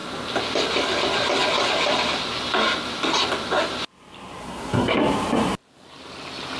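Slotted metal spatula stirring and scraping a spice paste in a karahi with many small scrapes and clicks over a faint sizzle. After a brief break about halfway through, there is a louder clatter as a glass lid is set on the pan.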